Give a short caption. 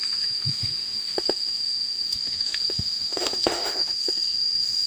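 Forest insects shrilling, one steady high-pitched tone that never lets up, with scattered short knocks and rustles of handling and movement through the bamboo.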